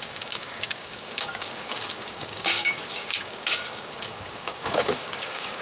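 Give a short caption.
Wood fire crackling with frequent sharp pops, mixed with clinks and knocks of a frying pan and a wooden crate being handled.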